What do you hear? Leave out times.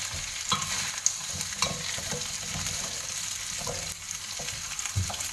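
Chicken feet, carrot and potato chunks sizzling in hot oil in a wok, stirred continuously with a metal spatula. A steady sizzle runs under frequent sharp scrapes and clicks of the spatula against the pan.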